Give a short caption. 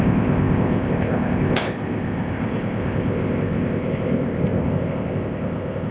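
Steady whirring hum of a running air-conditioning unit.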